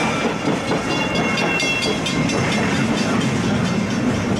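Vintage Melbourne W2-class tram running along its track, its wheels clattering over the rails with a steady rumble. A faint high whine sounds briefly about a second in.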